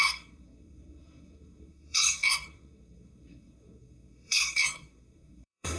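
Chihuahua yipping: three quick double yips about two seconds apart, each short high note falling in pitch.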